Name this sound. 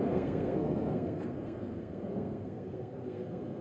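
crowd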